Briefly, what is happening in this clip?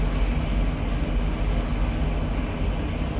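Steady low rumble of a truck's engine running, heard inside the cab, with a few faint steady hum tones under it.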